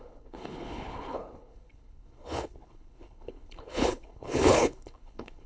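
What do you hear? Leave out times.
Eating Nissin Cup Noodle instant ramen.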